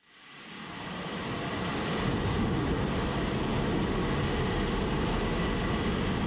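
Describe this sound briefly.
Soyuz-2.1a rocket's first-stage engines firing at liftoff.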